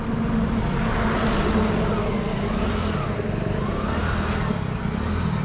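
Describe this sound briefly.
A two-wheeler riding along a city road: steady engine and road noise, with passing traffic.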